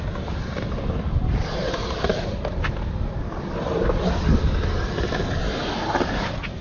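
Skateboard wheels rolling on the concrete of a skatepark bowl, with scattered clacks of the board and one sharp, loud clack near the end.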